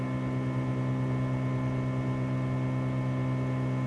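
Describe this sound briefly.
Steady electrical mains hum, a low drone with a stack of higher overtones, unchanging throughout.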